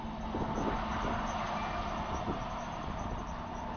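Tractor engine running steadily while driving over the field: an even, unbroken drone with a faint low hum under it.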